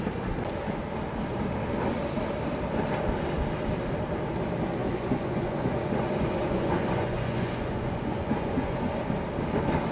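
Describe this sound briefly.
Great Lakes bulk freighter's diesel engines running with a steady low rumble and hum, growing gradually louder as the ship draws closer, with wind buffeting the microphone.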